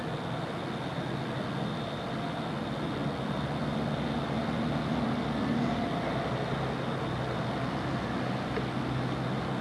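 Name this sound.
boat engine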